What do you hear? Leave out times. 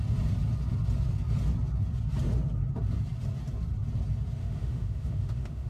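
Schweizer SGS 2-33A glider's airframe rumbling and rattling as its wheel rolls over a grass strip on the landing rollout.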